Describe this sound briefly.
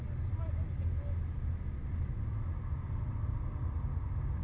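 Inside the cabin of a BMW 530d at speed on a race track: the straight-six turbodiesel engine drones loudly under load, mixed with road and tyre noise. Its pitch climbs a few times as the car accelerates.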